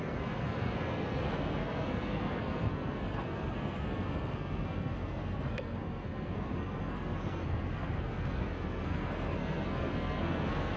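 Surf breaking steadily on the beach, with wind rumbling on the microphone.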